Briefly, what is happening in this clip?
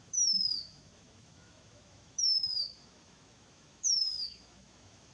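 Male Oriental magpie-robin calling.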